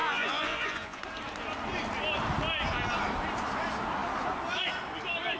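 Indistinct shouts and calls from players and spectators at an outdoor football match, with one louder shout about four and a half seconds in.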